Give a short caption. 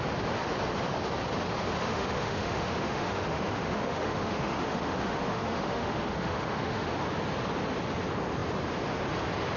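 Storm waves on Lake Superior breaking and washing steadily onto an icy, rocky shore, with wind on the microphone.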